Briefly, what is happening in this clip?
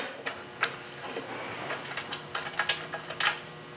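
Ratchet wrench clicking in quick runs as the bolts holding the engine shroud are backed out, with quieter stretches and a few single knocks between runs.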